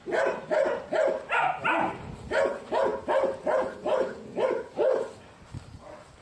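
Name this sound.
dog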